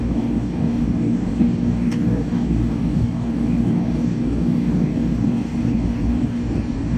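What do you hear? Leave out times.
2004 Goodman CPLT 3-ton heat pump outdoor unit starting up in heat mode.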